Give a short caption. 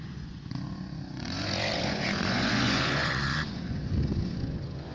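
Several motocross dirt bikes revving around a track, their engine notes rising and falling and overlapping one another.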